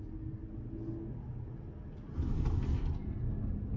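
Cabin noise of a 2020 Jeep Cherokee Limited with its 3.2-litre V6 on the move: a low, steady rumble of engine and road. About two seconds in it grows louder, with a short burst of hiss.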